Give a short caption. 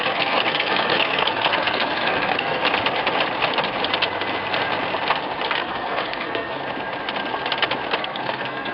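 Hailstones about 2 to 3 cm across pelting a car's roof and windscreen along with heavy rain, heard from inside the car: a loud, dense clatter of impacts over a rushing hiss, with a low steady hum underneath.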